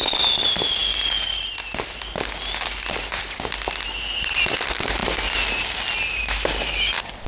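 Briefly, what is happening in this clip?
Many consumer fireworks going off at once: a dense run of firecracker crackle and the bangs of aerial shells.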